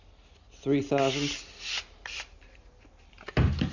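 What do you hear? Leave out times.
Hand wet sanding of a painted car wing mirror cover with 2000-grit wet-and-dry paper.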